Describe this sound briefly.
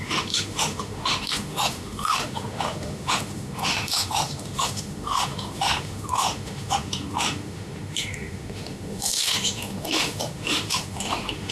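Raw carrot and cucumber sticks being bitten and chewed.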